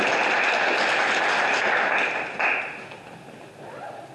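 Applause from several people clapping, dying away about three seconds in, with a couple of short clicks near the end.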